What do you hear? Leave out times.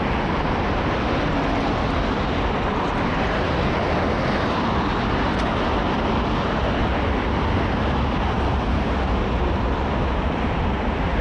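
Steady city street noise with traffic going by.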